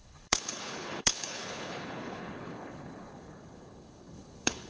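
Two shotgun shots fired in quick succession, under a second apart, their blasts echoing and rolling off through the flooded timber for a few seconds. Two sharp clicks near the end.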